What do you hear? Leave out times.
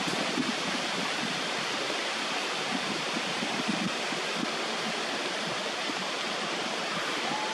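Steady rushing hiss of wind outdoors, the kind made by breeze through tree leaves.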